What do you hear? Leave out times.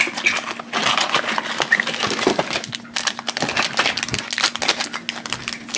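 Crinkling and crackling of plastic toy packaging opened by hand: a small plastic blind-pack box clicked open and a thin plastic bag inside torn, in irregular bursts of clicks and crinkles.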